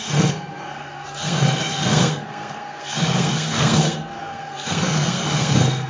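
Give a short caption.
Handmade rotary veneer peeling machine running, its knife shaving a continuous sheet of veneer off a turning log.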